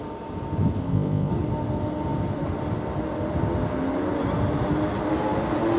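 Two coupled Class 319 electric multiple units pulling away and gathering speed. The traction motors give a whine that rises in pitch and grows louder, over the rumble of the wheels and a few knocks over rail joints.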